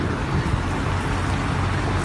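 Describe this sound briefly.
Steady rush of heavy rain and floodwater mixed with the low hum of vehicle engines driving through a flooded road.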